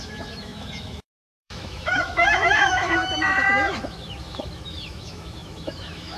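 Rooster crowing once, a long call of about two seconds that starts about two seconds in, with high, short bird chirps throughout. The sound drops out for half a second just before the crow.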